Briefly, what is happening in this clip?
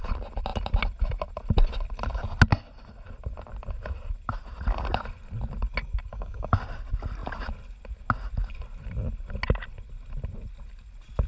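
River water splashing and gurgling against a plastic sit-on-top kayak in swift current, with irregular knocks and scrapes as the boat and paddle bump about.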